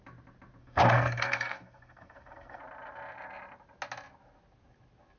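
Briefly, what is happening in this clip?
Hand work on a hard worktop during an RC shock rebuild.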